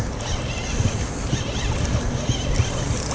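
Spinning reel being cranked against a hooked fish, under a steady rushing noise of river water and wind on the microphone.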